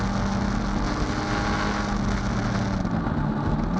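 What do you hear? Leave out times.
Datsun 510 race car's four-cylinder engine at racing speed, heard from inside the cockpit over steady road and wind noise. Its pitch rises and falls with throttle and gear changes.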